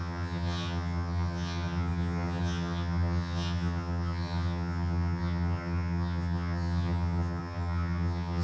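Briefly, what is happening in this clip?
Outdoor ambience: birds chirping in many short, scattered calls over a steady low rumble and a thin, steady high-pitched whine.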